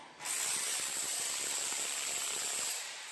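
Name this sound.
power tool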